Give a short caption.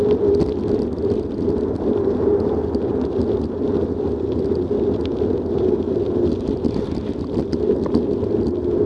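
Mountain bike rolling fast over a gravel track: a steady rumble of the tyres on gravel.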